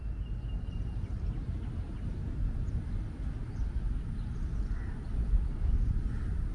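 Outdoor ambience: a steady low rumble with birds calling faintly. One bird calls several times in the second half.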